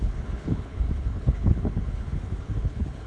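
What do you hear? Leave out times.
Wind buffeting the microphone in irregular gusts, over the steady wash of ocean surf.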